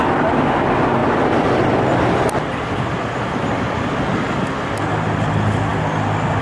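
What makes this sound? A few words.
ambient noise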